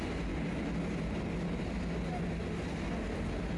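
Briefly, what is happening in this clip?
Boeing 767-400ER's twin General Electric CF6 turbofans spooling up to takeoff power.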